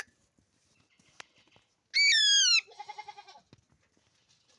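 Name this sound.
parakeet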